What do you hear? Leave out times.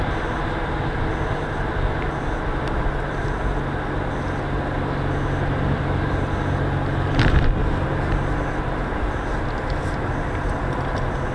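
Car driving, with steady engine hum and road noise heard from inside the cabin. Four short sharp knocks stand out, spread through the drive.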